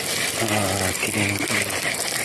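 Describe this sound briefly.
Spinning fishing reel being cranked.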